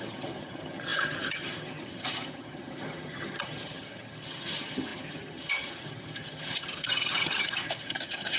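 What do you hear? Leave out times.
Granite mortar and pestle pounding coriander seeds with other spice-paste aromatics.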